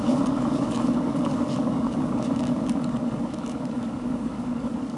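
Hamster exercise wheel spinning on its axle bearing, making a steady mechanical noise with faint ticks: the noise of a rusted bearing.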